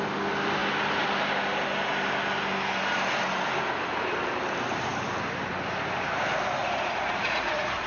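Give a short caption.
Road traffic.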